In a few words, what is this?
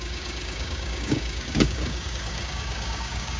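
truck engine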